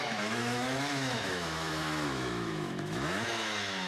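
Off-road vehicle engine running under changing throttle, its pitch rising and falling several times, with a sharp dip and climb about three seconds in.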